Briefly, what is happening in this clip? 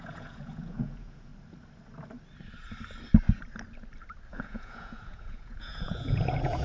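Scuba divers breathing through their regulators underwater, heard through the camera housing.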